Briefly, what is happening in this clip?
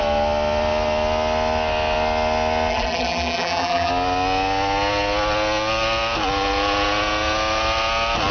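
2015 Yamaha YZF-R1's crossplane inline-four engine pulling hard on track, recorded onboard the bike.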